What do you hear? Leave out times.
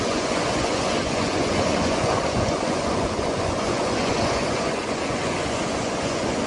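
Heavy typhoon-driven surf breaking continuously: a steady rush of crashing waves and foam, with wind buffeting the microphone in uneven gusts.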